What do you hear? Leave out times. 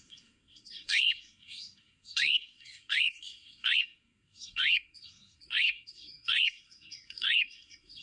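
A cockatiel calling.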